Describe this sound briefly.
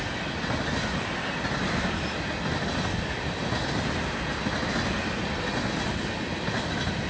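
Freight train cars, including tank cars, rolling past at close range: loud, steady noise of steel wheels on rail.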